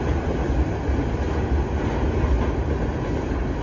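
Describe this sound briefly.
Freight train wagons rolling along the rails, the noise of wheels on track slowly fading as the train draws away.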